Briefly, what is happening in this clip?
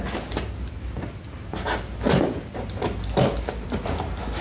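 Scissors cutting through clear packing tape and corrugated cardboard, with irregular scratching and rustling and a few sharp clicks.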